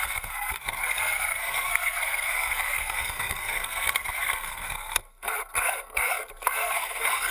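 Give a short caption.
Onboard sound of a Traxxas Bandit RC buggy with a brushless electric motor driving.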